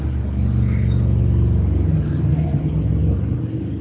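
A low engine rumble, steady with a slight shift in pitch partway through, easing off near the end.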